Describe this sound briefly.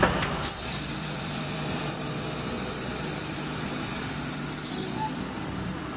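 Automatic padlock drilling machine running through its cycle: a knock as the rotary table indexes.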